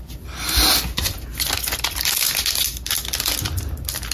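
Foil trading-card booster pack wrapper crinkling in the hands as it is gripped at the top: a brief rustle about a second in, then a rapid run of small crackles.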